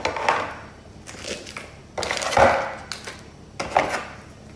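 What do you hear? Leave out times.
Bubble wrap and plastic packaging crinkling and rustling in irregular bursts as items are handled and lifted out of a cardboard box.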